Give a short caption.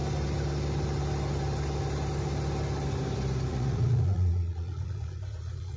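Ferry boat's engine running steadily under way, with a loud rushing hiss.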